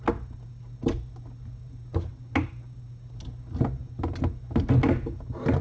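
A mother cat and kitten scuffling and pouncing on bedding in a pen: irregular thumps and knocks, a few at first, then a quick cluster about four and a half seconds in, the loudest of them, over a steady low hum.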